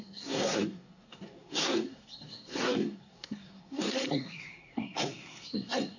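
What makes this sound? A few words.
drawknife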